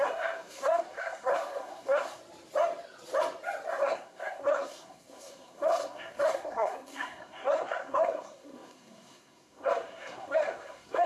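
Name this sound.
dog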